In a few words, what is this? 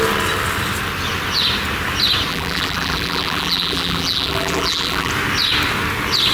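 bird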